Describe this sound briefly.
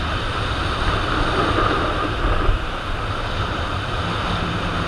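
Wind buffeting a helmet-mounted camera's microphone during a descent, with the steady hiss and scrape of edges sliding over groomed, packed snow.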